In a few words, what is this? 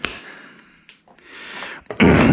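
sigh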